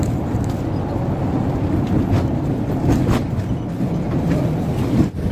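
Cabin noise of a moving electric bus: a steady road and tyre rumble with no engine note, and a few faint clicks.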